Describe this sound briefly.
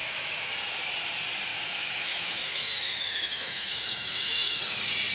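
Electric vertical band saw cutting through meat and bone, a harsh, high sawing noise.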